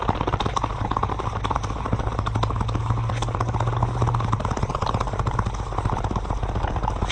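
Rapid, irregular crackling and sizzling as red-hot metal burns into a coconut husk and shell, with one sharper pop about three-quarters of the way through.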